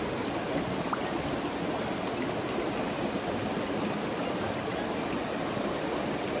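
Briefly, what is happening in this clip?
Shallow, rocky mountain stream running over stones, a steady babble with a few faint small clicks.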